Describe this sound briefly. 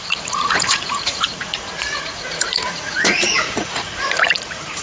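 Water splashing and sloshing in a stainless steel bowl as hands grab and lift eels, with irregular small splashes, drips and clicks.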